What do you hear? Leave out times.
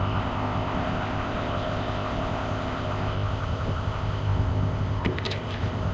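Roll-off truck's engine running steadily on the road.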